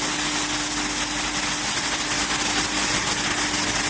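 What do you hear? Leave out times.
Wood hammer mill line running: continuous steady machinery noise from the mill, its cyclone and the motor-driven rotary discharge valve.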